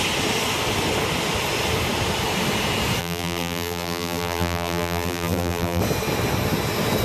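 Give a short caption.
Jet aircraft engines running: a steady rush of noise with a high whine on top.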